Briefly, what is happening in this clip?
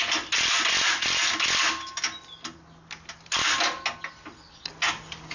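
Cordless impact wrench hammering in about eight short bursts, loosening the 15 mm bolts that hold the factory sway bar to its frame bracket. Lighter metallic clicks and knocks come between the bursts.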